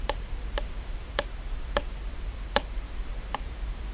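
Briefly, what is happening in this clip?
Stylus tip tapping on a tablet's glass screen during handwriting: about nine light, sharp clicks at uneven intervals, each time the pen touches down.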